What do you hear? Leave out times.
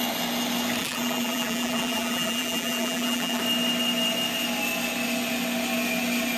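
Tsunami sound decoder in an N scale F59PHI model diesel locomotive playing the sound of its diesel engine running, through the model's tiny speaker.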